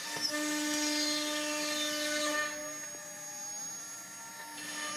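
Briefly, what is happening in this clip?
CNC router spindle whining at a steady high pitch as its bit cuts into a wood board.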